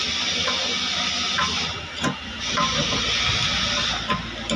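A few short, sharp metal clicks from a screwdriver tightening the screws on the lower roller bracket of a chain-stitch sewing machine, and from the bracket being handled. A steady hiss runs underneath.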